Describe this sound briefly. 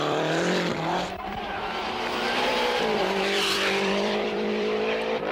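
Group A Lancia Delta rally cars' turbocharged four-cylinder engines revving hard.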